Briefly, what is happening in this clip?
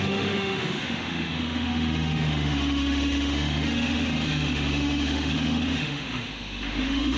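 Caterpillar D6R XL bulldozer's diesel engine working under load, its pitch rising and falling with the throttle.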